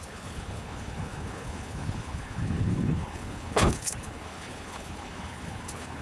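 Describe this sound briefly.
Car doors of a 2012 Ford Escape being opened and shut while the camera is handled.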